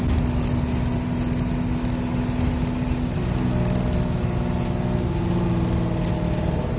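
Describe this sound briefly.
Steady low engine and road rumble of a road vehicle, heard from inside while it drives along.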